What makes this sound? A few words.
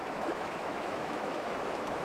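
stream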